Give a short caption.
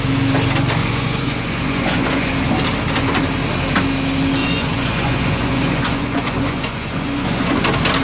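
JCB 3DX backhoe loader's diesel engine running steadily.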